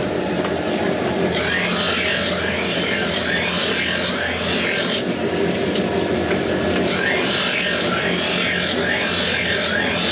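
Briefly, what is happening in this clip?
Brake shoe linings ground against a rotating abrasive drum.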